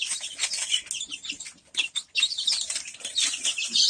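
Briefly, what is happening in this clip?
Young desi chickens pecking grain from a plastic feeder tray: a dense patter of quick, light taps, with soft clucks and a few brief low bumps of the birds moving about.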